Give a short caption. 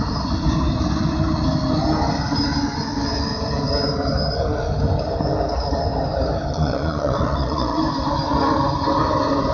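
A quadcopter's four brushless motors and propellers buzzing steadily as it hovers in altitude hold, with the pitch drifting slowly up and down as the flight controller trims the throttle.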